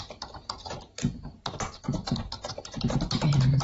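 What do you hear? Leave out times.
Typing on a computer keyboard: a quick, irregular run of key clicks.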